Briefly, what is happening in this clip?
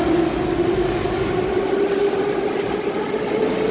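Kyiv Metro train of the Soviet 81-717 type pulling out of a station. Its traction motors give a whine that rises steadily in pitch as the train accelerates, over the rumble of wheels on rail.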